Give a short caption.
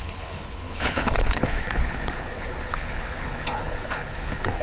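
Handling noise from a webcam being picked up and moved.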